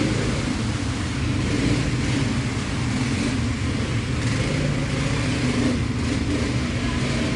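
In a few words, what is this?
ATV engine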